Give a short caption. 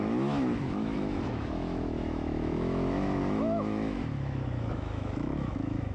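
Yamaha YZ450F dirt bike's single-cylinder four-stroke engine being ridden hard, its revs rising and falling over and over as the throttle is worked through the gears.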